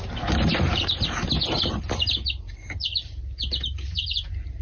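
Baby chicks peeping in a brooder: many short, high peeps in quick runs. A burst of rustling comes first, in the opening couple of seconds.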